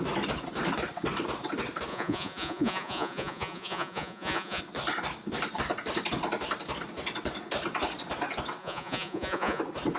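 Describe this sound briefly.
A rapid, steady run of straight punches landing on an Everlast heavy bag, one blow after another with no pause.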